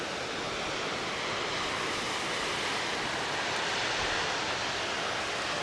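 Steady rushing wind, with gusts buffeting the microphone in a restless low rumble.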